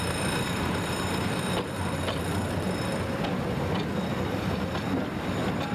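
Diesel locomotive passing close by at low speed, its engine giving a steady low rumble, with the wheels clicking now and then over the rails.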